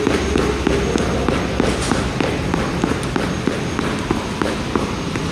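Quick footfalls on a rubber gym floor from high-knee skipping in place, about three light foot strikes a second, stopping near the end.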